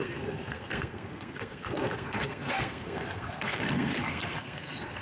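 Newspaper lining being peeled off the top of a baked cake, crinkling and rustling in a few short, quiet crackles.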